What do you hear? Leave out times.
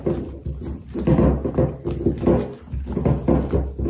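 Salted eggplant slices being tossed by hand in a stainless steel bowl.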